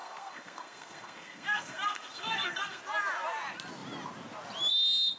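Voices shouting, then a single short blast of a referee's whistle about four and a half seconds in, stopping play.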